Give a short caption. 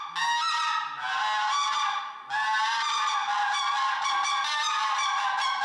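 Mouth-blown hunting game call (manok) played in a competition performance.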